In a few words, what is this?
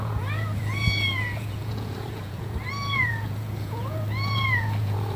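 kitten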